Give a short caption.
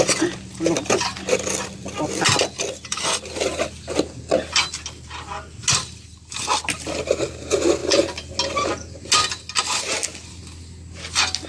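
Hand-operated clamshell post-hole digger being driven down into packed soil.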